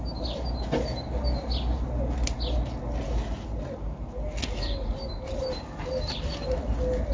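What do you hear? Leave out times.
A pigeon cooing over and over in a steady run of low notes, with small birds chirping high above it and a few faint sharp clicks.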